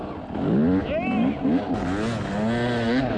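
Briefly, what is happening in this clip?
Dirt bike engine revving hard in repeated surges.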